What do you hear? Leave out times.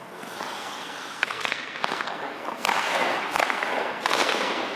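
Ice hockey goalie's skates scraping and carving across the ice, and his leg pads knocking down onto it, as he drops into the butterfly and pushes back up: several hissing scrapes with sharp knocks among them.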